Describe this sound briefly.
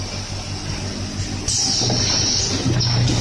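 Automatic cap assembly machine running, with a steady mechanical hum under a hiss from its compressed-air system.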